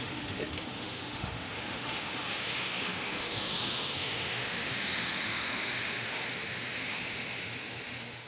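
Steady rain falling. In the middle, a car drives past on the soaked road, its tyres hissing through the water, swelling and then fading away.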